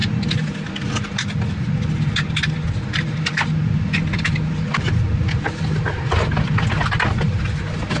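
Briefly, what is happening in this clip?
Plastic parts of a vacuum cleaner being handled and pulled apart.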